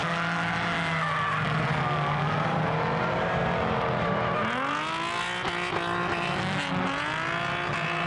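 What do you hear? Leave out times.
Several drift cars running together, their engines revving up and falling back over and over, with tyres squealing as they slide.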